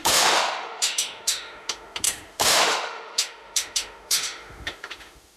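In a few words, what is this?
pistol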